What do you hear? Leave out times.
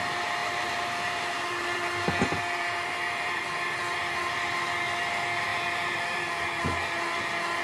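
Handheld electric heat gun blowing steadily with a fan whine, shrinking PET bottle plastic onto a glass.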